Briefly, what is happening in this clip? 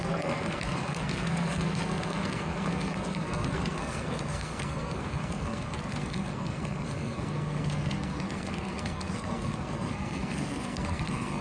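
HO scale model diesel locomotive and freight cars running on the layout track.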